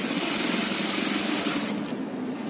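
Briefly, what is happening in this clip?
Juki industrial lockstitch sewing machine stitching fabric in two runs.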